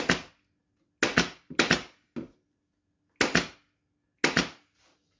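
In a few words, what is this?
staple gun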